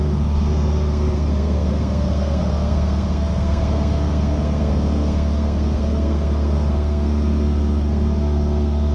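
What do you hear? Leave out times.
Single-engine light aircraft's piston engine and propeller droning, heard inside the cabin during aerobatic manoeuvres.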